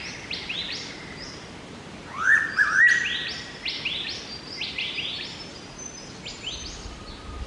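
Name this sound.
pitta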